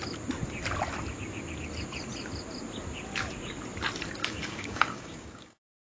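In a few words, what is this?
water splashing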